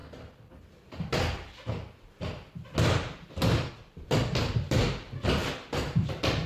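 Fists striking a freestanding reflex punching ball on a spring stem: an irregular run of slapping thuds, about two a second, starting about half a second in.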